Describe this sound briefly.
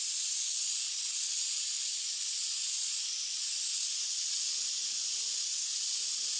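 Airbrush fitted with a homemade screen nozzle cap, hissing with compressed air as it spatters paint.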